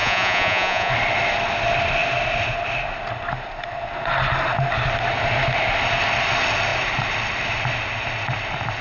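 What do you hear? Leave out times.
Wind rushing over a body-mounted camera's microphone during flight under an open parachute canopy: a steady low rumble and hiss, with scattered short knocks and buffets throughout.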